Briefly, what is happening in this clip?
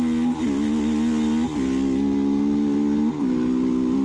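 Honda TRX 450R quad's single-cylinder four-stroke engine revving hard while riding, its pitch climbing and dropping again and again through the gear changes.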